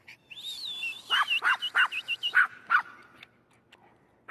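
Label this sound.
dog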